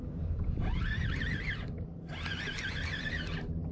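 Fishing reel being cranked to bring in a hooked fish. Its gears give a wavering whine in three spells of about a second and a half each, with short pauses between turns.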